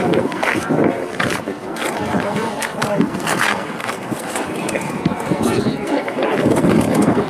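Indistinct voices talking, with scattered short knocks and clicks.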